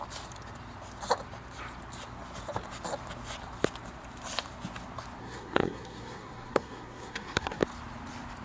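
A litter of four-week-old German Shorthaired Pointer puppies nursing from their standing mother: scattered small squeaks, smacks and sharp clicks as they jostle at her belly, with a louder bump a little before the six-second mark, over a low steady hum.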